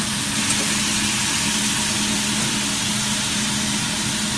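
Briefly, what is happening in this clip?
Water sizzling and steaming on a hot flat-top griddle around a pile of sliced meat, over a steady low machine hum.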